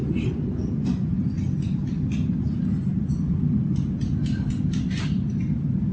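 Short strokes of a steel farrier's rasp across a horse's hoof, giving the trimmed hoof its final finishing before shoeing. The strokes come irregularly over a steady low rumble.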